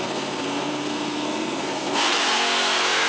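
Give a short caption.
Drag-race Chevy LUV pickup's engine revving on the starting line, its note slowly rising.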